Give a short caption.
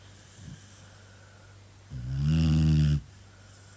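Snoring.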